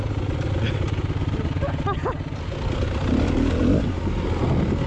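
Dirt bike engine running under way on a trail, a dense, fast low pulsing that eases off briefly about halfway through and then picks up again.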